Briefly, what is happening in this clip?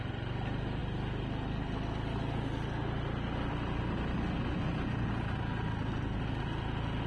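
An engine running steadily, low-pitched.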